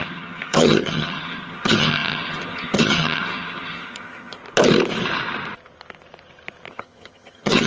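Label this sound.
rifle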